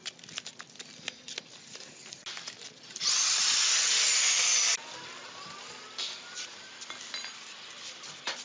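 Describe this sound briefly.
Chainsaw cutting through a large ebony log.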